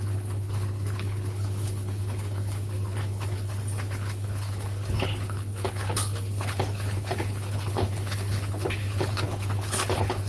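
A metal spatula scraping and clinking in a steel kadhai, stirring grated dry coconut into thick, bubbling sugar syrup. The scrapes and clicks start about four and a half seconds in, over a steady low hum.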